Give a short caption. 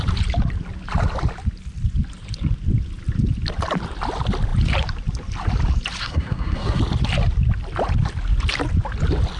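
Kayak paddle blades dipping and pulling through flat water, repeated splashes and drips at a steady paddling rhythm, with wind rumbling on the microphone.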